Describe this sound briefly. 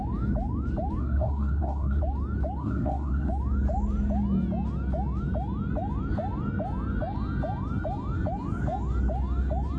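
Ambulance siren on the rapid yelp setting, heard from inside the cab.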